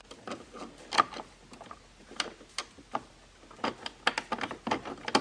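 Irregular clicks and taps of needle-nose pliers and small bolt-and-washer hardware against a tow mirror's metal mounting bracket and plastic housing, as the washers are worked into place. They come scattered, the loudest about a second in and near the end, with a quick run of them in the last two seconds.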